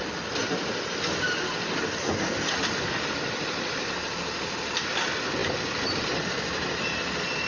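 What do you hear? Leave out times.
Autocar garbage truck's diesel engine running while its McNeilus automated side-loader arm lowers and releases a cart.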